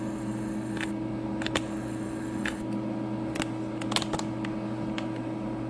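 Camera handling noise: a handful of light, sharp clicks and taps at irregular moments over a steady low hum.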